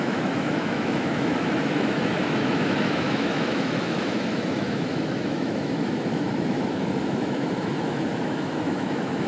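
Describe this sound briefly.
Ocean surf breaking along the shore: a steady, even rush of water noise with no distinct crashes.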